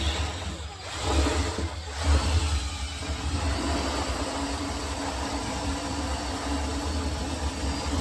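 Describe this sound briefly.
Cordless drill running steadily, driving a paddle mixer that churns milk replacer powder into water in a steel mixing tank.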